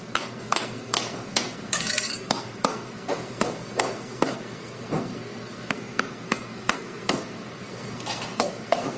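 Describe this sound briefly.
Cobbler's hammer driving small nails into a new heel lift on a boot being resoled.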